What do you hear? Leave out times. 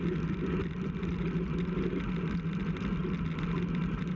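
Steady wind and road rumble picked up by a bicycle-mounted action camera while riding, a constant low drone with no let-up.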